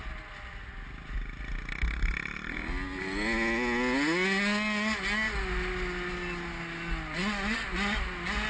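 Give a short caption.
Dirt bike engine revving up and down through the gears.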